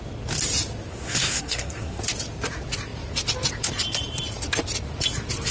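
Kitchen knife cutting through raw onion on a countertop: irregular crisp cuts and taps, sparse at first and coming more quickly in the second half.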